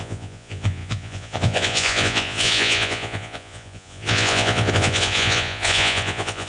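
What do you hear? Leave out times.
Body percussion by four performers.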